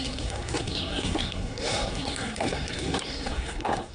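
Frogs croaking faintly, with footsteps on asphalt and a louder click just before the end.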